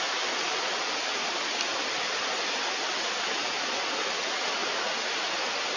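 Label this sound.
noise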